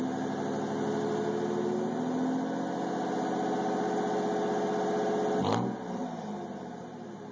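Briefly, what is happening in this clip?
Ford F-150's 4.2-litre V6 through a Flowmaster 10 Series muffler and dual 3½-inch tips, cats and resonators kept.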